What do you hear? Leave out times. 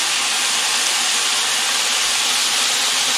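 Beef pieces sizzling steadily in a frying pan.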